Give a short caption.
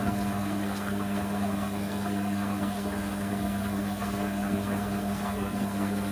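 Hoover Nextra HNWL 7146 washing machine turning its drum on the wash tumble with a wet duvet inside. The drum motor gives a steady, even hum.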